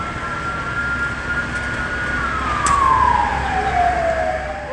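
Fire engine siren wailing in one slow cycle: held high for about two seconds, then falling, and starting to rise again near the end, over a steady background hiss. A single sharp click about three seconds in.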